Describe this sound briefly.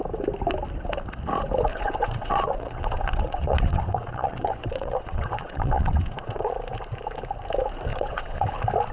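Muffled underwater sound heard through a GoPro's waterproof housing: water gurgling and sloshing around the camera as the snorkeler swims, with many small crackles and clicks.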